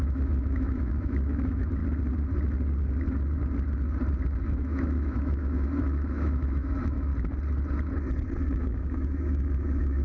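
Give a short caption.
Loud, steady wind rumble buffeting a GoPro's microphone on a road bike descending at speed.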